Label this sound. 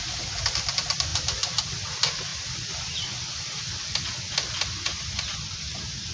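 rooster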